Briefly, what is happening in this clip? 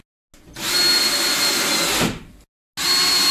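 Cordless drill driving screws through cement board into the subfloor: a string of short runs, each a whine that spins up and winds down, the later runs longer, with abrupt breaks between them.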